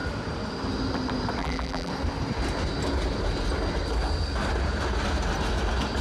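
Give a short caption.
Melbourne E-class tram passing, its steel wheels running on the street rails with a steady high-pitched whine over a low rumble and a few clicks.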